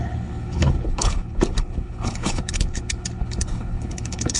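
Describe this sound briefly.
Steady machinery hum from running air-conditioning equipment, with repeated clicks, taps and plastic-and-metal rattles as a heat pump's defrost control board and its wires are worked loose in the control panel.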